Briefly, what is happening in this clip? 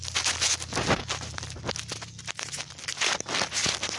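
Irregular rustling and crunching of wood-shaving bedding as a guinea pig moves about in its cage, over a steady low hum.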